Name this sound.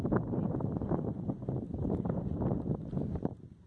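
wind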